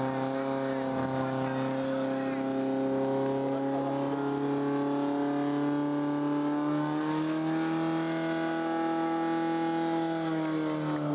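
Portable fire pump's engine running at full throttle with a steady high note while it pumps water through the hose lines to the nozzles. The pitch climbs slightly about seven and a half seconds in and sags near the end.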